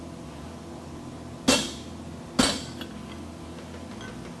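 Two sledgehammer blows, a little under a second apart near the middle, striking a handled top tool held on a red-hot steel bar over the anvil. Each is a sharp metallic hit with a brief ring.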